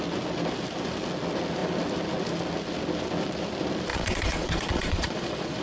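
A faint low hum, then about four seconds in a quick run of fast computer-keyboard typing, a rapid string of key clicks lasting about a second.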